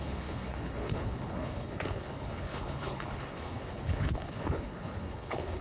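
A person doing burpees on rubber gym flooring: scattered thuds and knocks as hands and feet hit the floor. There is a sharp knock about a second in, and the heaviest thuds come near the end.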